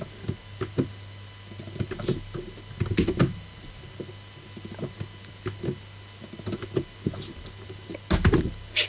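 Typing on a computer keyboard: irregular keystrokes with louder bunches of keys about three seconds and eight seconds in, over a low steady hum.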